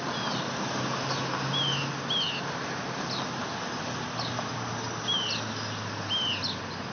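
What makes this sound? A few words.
mockingbird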